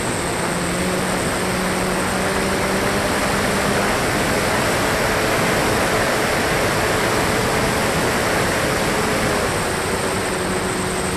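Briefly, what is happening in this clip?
Flyzone Beaver electric RC model plane's motor and propeller, heard from on board in flight: a steady hum that shifts in pitch with throttle over loud rushing airflow, with a high whine above.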